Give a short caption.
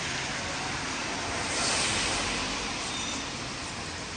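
Street traffic.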